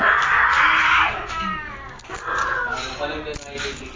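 Young child shrieking in play: one long shriek for about a second, then a falling squeal and shorter bits of children's voices.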